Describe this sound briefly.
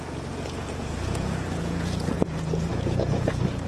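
Ford Bronco's engine running steadily at low revs as it crawls over rocks, with a few short knocks.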